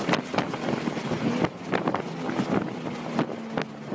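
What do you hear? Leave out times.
A Nissan 350Z's 3.5-litre V6 heard from inside the cabin at track speed, over road and wind noise. The engine note eases off as the car slows through a corner.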